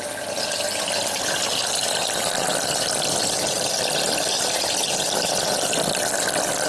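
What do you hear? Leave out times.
Water running through a DIY aquarium overflow and its PVC drain pipes down to the sump, a steady noisy flow.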